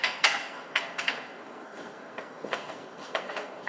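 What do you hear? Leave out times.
A metal light stand being carried and set in place.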